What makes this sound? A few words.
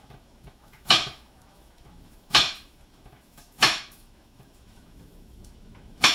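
clicks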